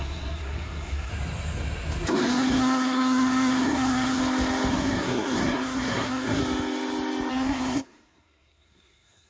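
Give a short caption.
Union Pacific Big Boy 4014, a 4-8-8-4 articulated steam locomotive, approaches and passes with a low rumble of exhaust and running gear that grows steadily louder.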